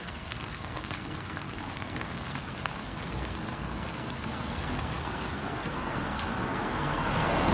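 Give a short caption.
Steady rain falling on a city street.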